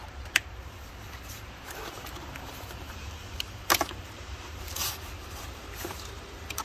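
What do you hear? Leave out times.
Scattered light clicks and scrapes of a metal pick tool prying at the plastic clips of a diesel exhaust fluid (DEF) feed line connector.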